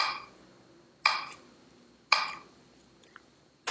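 Metronome ticking about once a second, each tick a short bright ring, pacing the count for slow yogic breathing. The tick about three seconds in is much fainter, and near the end comes a sharper, drier click.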